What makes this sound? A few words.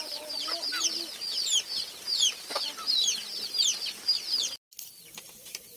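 chicken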